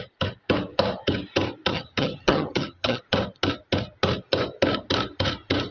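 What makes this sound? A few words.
mortar and pestle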